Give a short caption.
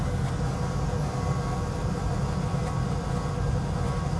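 Steady electric fan noise from a fume extractor running close to the soldering work.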